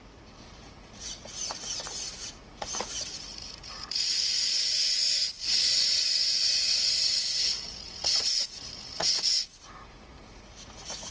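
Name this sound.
RC winch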